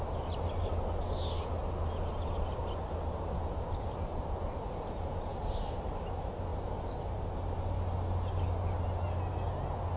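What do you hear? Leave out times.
Steady wind noise on the microphone in open desert, with several short bird calls scattered through it, some falling in pitch and some brief high chirps.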